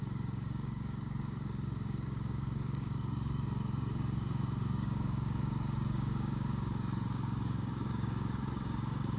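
Small red riding lawn mower's engine running steadily while the mower cuts tall grass.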